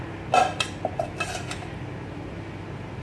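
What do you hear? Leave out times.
A metal cooking utensil clanking and scraping against a pan while a vegetable stir-fry is stirred. The clanks come irregularly, in short clusters.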